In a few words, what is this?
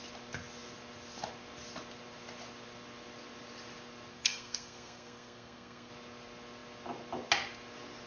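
wiping, vise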